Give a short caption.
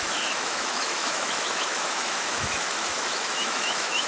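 Fast-flowing stream rushing steadily over rocks.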